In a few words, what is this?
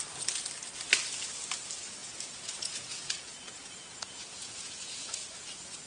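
elephant browsing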